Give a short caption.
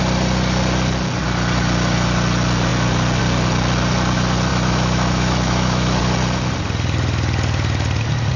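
Kawasaki W800 Street's air-cooled parallel-twin engine running under way, heard from the rider's seat.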